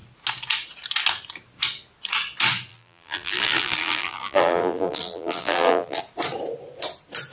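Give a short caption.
Small magnetic metal balls clicking and snapping together as they are pressed into rows and slabs by hand. Between the single clicks come longer stretches of dense rattling as clusters of balls shift against each other.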